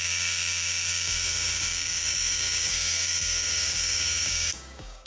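Remington PG6110 electric grooming trimmer running with a steady buzzing hum, held close, then stopping abruptly near the end. It is the louder machine of the two being compared.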